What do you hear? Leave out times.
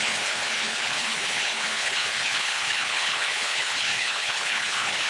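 HO-scale model train coaches rolling past close by on the layout track: a steady, unbroken rushing noise of small metal wheels running on the rails.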